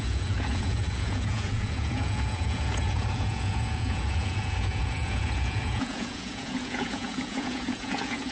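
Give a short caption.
Motors and gears of a Lego Technic washing machine running with a steady whir.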